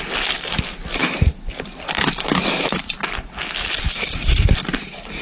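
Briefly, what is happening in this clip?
Newfoundland dog eating dry kibble from a stainless steel bowl.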